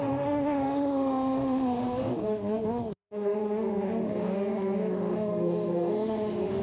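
Racing longtail boat engines running flat out as the boats speed past. The engine note wavers and dips slightly around two and a half seconds in, cuts out for an instant just after three seconds, then returns as a steady high-revving drone.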